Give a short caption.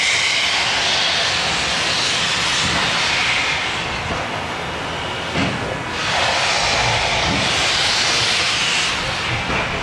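SY-class 2-8-2 steam locomotive.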